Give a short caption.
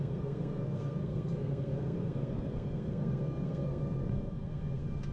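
Inside the cabin of an Embraer E190/195 jet airliner: the engines run with a steady hum and a high whine.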